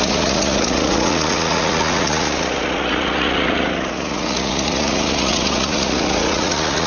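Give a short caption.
Small petrol engine of a walk-behind wing mower running at working speed while it cuts grass.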